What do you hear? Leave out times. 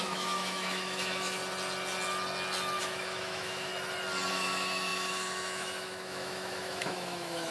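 Jointer running with a steady whine while the edge of an end-grain pine panel is fed across its cutterhead, the cut adding a rough shaving noise.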